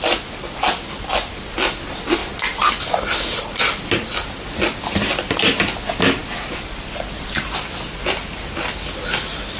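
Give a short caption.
Close-up eating sounds: a person biting and chewing crunchy raw vegetables with minced buffalo larb.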